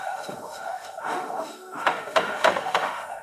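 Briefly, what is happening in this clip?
A metal spatula scraping and tapping on an iron pan as a gram-flour pancake cooks: a string of sharp clicks and scrapes.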